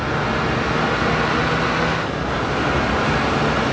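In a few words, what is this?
car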